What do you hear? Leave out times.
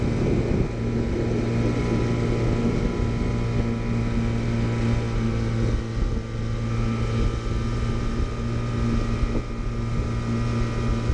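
Small boat's outboard motor running steadily at cruising speed, one even drone with no change in pitch, with wind on the microphone.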